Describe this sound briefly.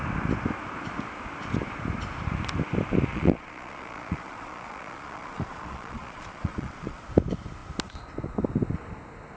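Outdoor street ambience with wind buffeting the microphone in gusty low thumps.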